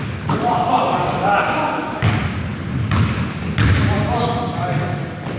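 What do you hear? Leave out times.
Live basketball game sound in a gymnasium: a basketball bouncing on the hardwood court with several sharp impacts, short high sneaker squeaks, and players' voices calling out, all echoing in the hall.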